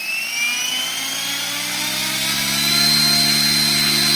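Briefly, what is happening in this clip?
Align T-Rex 700E Pro DFC electric RC helicopter spooling up.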